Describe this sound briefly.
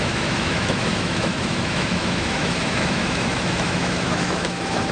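Diesel locomotive engine running steadily with a low, even drone.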